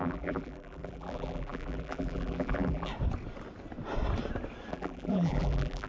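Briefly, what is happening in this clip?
Electric mountain bike rolling downhill on a rough forest singletrack: tyre noise on dirt and leaves with frequent knocks and rattles from the bike, and wind buffeting the camera microphone.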